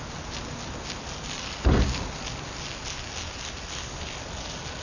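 Steady outdoor noise with frequent light rustling clicks, and one heavy thump just before two seconds in.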